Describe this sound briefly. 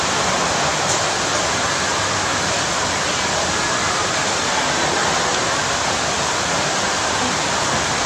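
Steady, even rushing background noise of a large open mall atrium, unchanging throughout.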